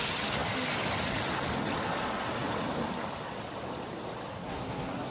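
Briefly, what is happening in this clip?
A four-wheel-drive ute drives through muddy water, its engine running low under the rush of splashing.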